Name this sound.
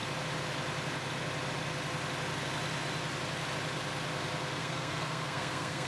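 fire engine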